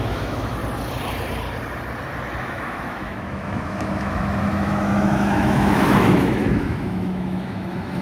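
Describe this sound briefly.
Road traffic passing by: cars, motorbikes and heavy lorries, each engine and its tyre noise rising and fading in turn.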